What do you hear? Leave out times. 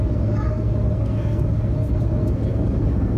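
Steady low drone inside the cabin of an Airbus A330-223 on the ground, from its Pratt & Whitney PW4000 engines at idle.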